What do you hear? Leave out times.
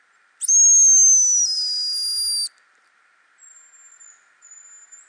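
Hazel grouse decoy whistle blown close by.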